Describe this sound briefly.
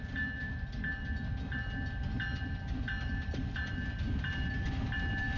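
Canadian Pacific diesel freight locomotive rumbling past, hauling covered hopper cars.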